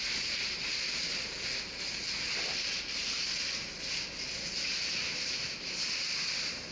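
Paint roller on an extension pole rolling latex paint onto a wall: a wet, sticky hiss that swells and fades with each stroke, about one stroke a second.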